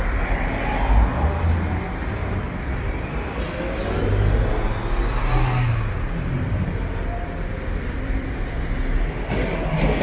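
City street traffic: cars passing, with engine and road noise, and a sharp knock near the end.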